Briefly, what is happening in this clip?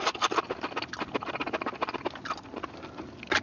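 Close-miked ASMR eating sounds played at double speed: chewing and smacking of fried food such as onion rings, a chicken tender and cheese-covered fries, heard as a rapid, continuous run of small wet clicks and crackles.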